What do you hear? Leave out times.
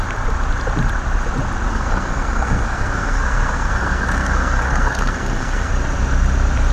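Water sloshing and gurgling as a hand lowers a small spotted bass into a lake and releases it.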